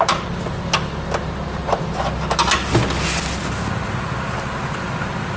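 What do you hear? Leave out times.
Scattered light clicks and taps of hands removing small nuts and handling a plastic tow-hook cover under a pickup's front bumper, over a steady low hum.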